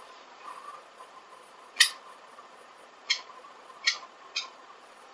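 Small grooming scissors snipping mustache hairs along the lip line: five short, sharp snips at uneven intervals, starting about two seconds in, the first the loudest.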